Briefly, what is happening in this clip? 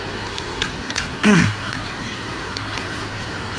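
Handling of a card deck and its cardboard box.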